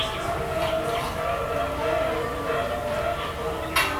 大福村, Hsiao Liouciou Island - In the temple square
In the temple square, Birds singing, Traffic Sound
Zoom H2n MS +XY
Liuqiu Township, Pingtung County, Taiwan, 1 November 2014